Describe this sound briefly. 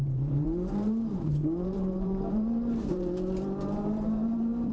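Renault Clio RS rally car's four-cylinder engine heard from inside the cabin, driven hard on a stage.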